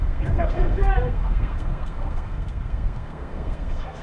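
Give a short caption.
Men's voices shouting and calling out on the field, heard at a distance in two spells, over a steady low rumble of outdoor ambience.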